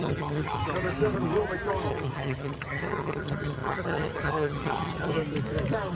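Several men's voices talking over one another, the words indistinct.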